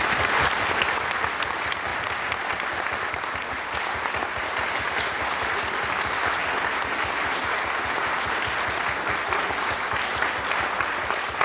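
Audience applauding steadily with many hands clapping. The applause cuts off suddenly at the end.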